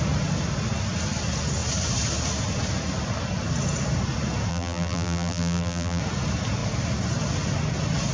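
Steady outdoor background noise with a deep rumble and a hiss over it, holding level throughout, with no distinct calls.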